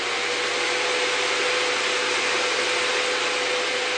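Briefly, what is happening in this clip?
Packard Bell iMedia S3720 desktop PC powering on.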